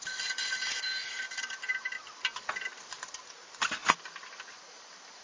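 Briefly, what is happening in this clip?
CNC router at work: small mechanical whines at steady high pitches, with scattered clicks and knocks.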